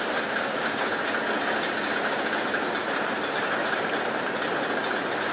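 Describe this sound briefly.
Steady rushing hiss of water spray and sea along the side of a pole-and-line tuna boat, with the boat's machinery running underneath and a few faint knocks.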